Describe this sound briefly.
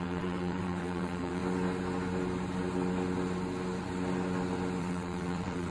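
Steady hum of an electric space heater's fan, a few even low tones over a soft rush of air.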